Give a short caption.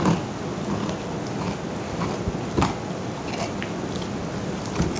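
A dog crunching and chewing a carrot.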